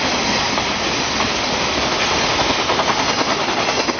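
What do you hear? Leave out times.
A long freight train of coal hopper wagons rolling past close at speed, a steady loud rumble with the clatter of wheels over the rail joints.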